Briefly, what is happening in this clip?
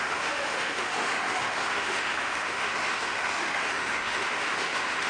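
Audience applauding steadily after a dance performance, a dense patter of many hands clapping, with a faint low hum underneath.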